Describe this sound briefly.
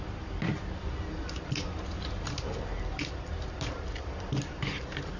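Hands kneading soft, sticky flatbread dough in a wooden bowl: faint, irregular squishing and tacky clicks as the dough is pressed, folded and pulled.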